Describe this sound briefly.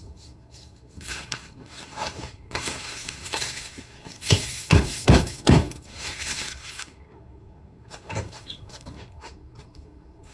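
Handling noises on a painting table: rustling.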